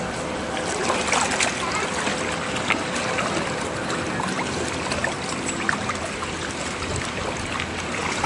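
Floodwater sloshing and splashing as people wade waist-deep beside a small boat, a steady churning with many small splashes.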